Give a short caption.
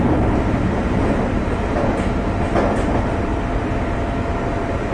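JR Hokkaido 733 series 3000 subseries electric train running at speed between stations, heard from aboard motor car MoHa 733-3109: a steady rumble of wheels on rail with faint steady whining tones.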